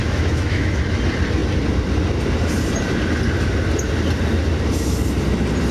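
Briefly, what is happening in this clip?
Amtrak Silver Meteor's single-level passenger cars rolling past at speed: a steady rumble of wheels on rail with clickety-clack.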